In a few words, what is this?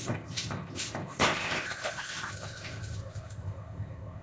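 jump rope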